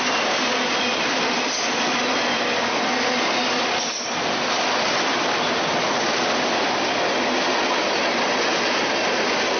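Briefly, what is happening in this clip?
Freight train cars rolling past close by at speed: a steady rush of steel wheels on rail with clickety-clack over the rail joints and thin, faint wheel squeal.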